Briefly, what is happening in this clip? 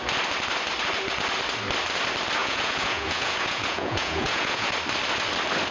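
Firecrackers going off in a dense, continuous crackle of rapid pops, without a break.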